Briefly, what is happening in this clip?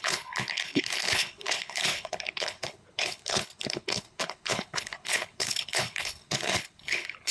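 Sticky crackling and tearing sounds from a homemade slime mixture being worked by hand, in two long bouts of fast wet clicks with a short pause between them.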